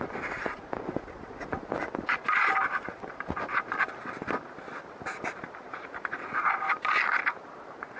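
Irregular scraping and rubbing with scattered light knocks and clicks, the sound of someone moving about and handling a camera in a cramped fiberglass compartment. The louder scratchy bursts come about two and a half seconds in and again near the end.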